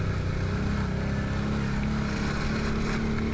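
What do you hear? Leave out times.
ATV engine running while riding a dirt trail, its pitch dropping and rising again as the throttle changes, with occasional knocks and rattles from the bumps.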